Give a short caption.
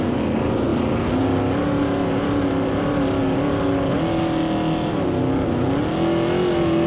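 Small-block Chevy V8 of a cracker box race boat running hard at high revs, its pitch dipping briefly several times and climbing back.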